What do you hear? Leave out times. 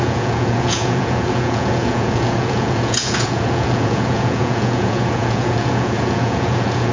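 Sharp cracks of .22 LR rifle shots ring off the hard walls.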